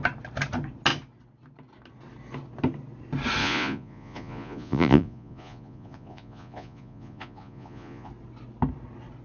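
Handling noises of a Yaesu FT-817ND transceiver on a wooden desk: a run of small plastic clicks as its battery cover goes on, a scraping rub about three and a half seconds in as the radio is turned over, a knock about four and a half seconds in, and a single click near the end.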